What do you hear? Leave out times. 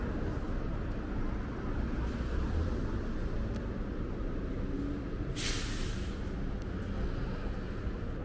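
Steady city traffic noise.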